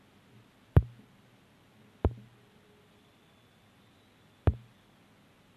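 Three sharp knocks from handling the opened smartphone and its detached back panel, each followed by a brief low thud.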